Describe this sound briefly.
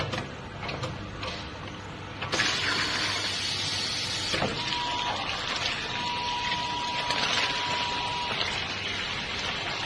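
Bag-in-Box liquid filling machine at work.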